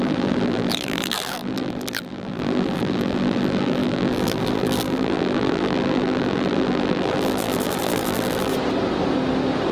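Steady workshop hum with a few short scraping sounds of hand tools worked on the wooden box's edge: one about a second in, one around five seconds, and a quick run of strokes near eight seconds.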